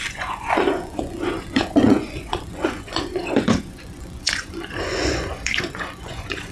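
A person chewing a mouthful of extra-toasted garlic bread dipped in ranch, close to the microphone: irregular soft, wet mouth clicks and smacks, with a few sharper clicks along the way.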